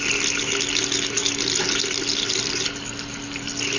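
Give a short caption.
Thin stream of water running from a bathroom sink faucet and splashing into the basin, with a steady low hum underneath.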